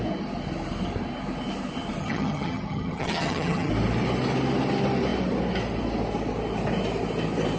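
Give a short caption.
Diesel engine of a tracked pile-drilling rig running under load.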